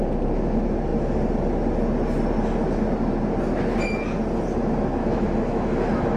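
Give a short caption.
Double-decker bus's diesel engine idling while the bus stands still, heard from inside on the upper deck: a steady drone.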